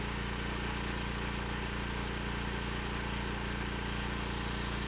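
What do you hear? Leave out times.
Briggs & Stratton portable generator's single-cylinder overhead-valve engine running steadily with no load at its governed speed of around 3700 rpm, which is within spec.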